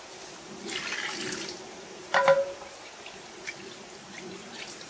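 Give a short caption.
Water splashing and dripping as a whole plucked chicken is rinsed by hand in a stainless-steel bowl of water.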